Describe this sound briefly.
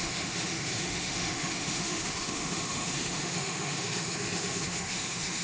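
B-R-RP1300 planer sanding machine running steadily: a constant low machine hum with a faint whine and a high hiss.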